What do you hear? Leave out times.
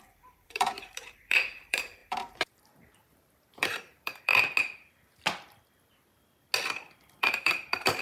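Metal spoon clinking against glass jars and jars knocking down on a table as chopped green beans are packed in: many sharp clicks and taps throughout.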